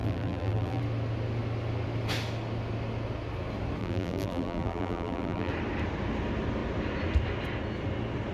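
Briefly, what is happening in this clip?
R160A subway car running along the track.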